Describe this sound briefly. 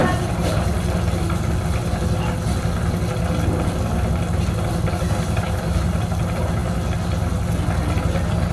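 Pork adobo simmering uncovered in a stainless pot on a gas burner, as its vinegar sauce cooks down: a steady low rumble from the burner with faint bubbling crackle from the pot.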